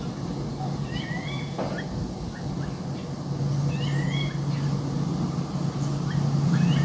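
A bird calling three times, about three seconds apart, each call a short pair of rising whistled notes, over a low steady hum that grows louder about halfway through.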